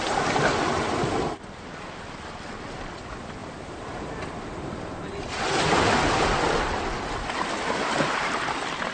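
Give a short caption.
Sea surf washing on a beach, with wind noise on the microphone.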